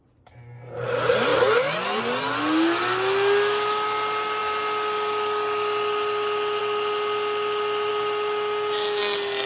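Table-mounted wood router switched on about a second in, its motor spinning up with a rising whine to a steady high running pitch. Near the end a hiss joins and the pitch dips slightly as the bit begins cutting the wooden frame side.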